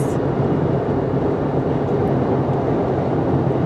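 Steady road and engine noise inside a moving car's cabin, a constant low rumble with a faint hum beneath it.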